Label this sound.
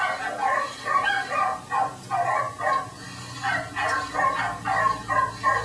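dog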